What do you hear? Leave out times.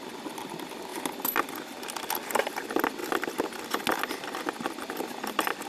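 Light metallic clicks and clinks of small screws and aluminium servo brackets being handled as screws are driven in with a screwdriver.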